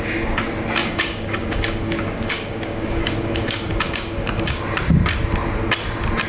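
A puppy gnawing on a hard horn chew: irregular sharp clicks and knocks of teeth on horn, several a second.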